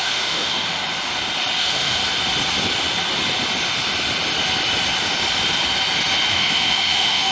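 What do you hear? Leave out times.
Airbus A340's four CFM56 turbofan engines whining steadily at taxi power, a high whine with several steady tones over a broad rush that slowly grows louder as the airliner comes closer.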